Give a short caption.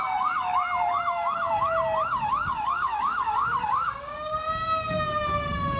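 Several emergency-vehicle sirens sounding at once, their slow wails overlapping.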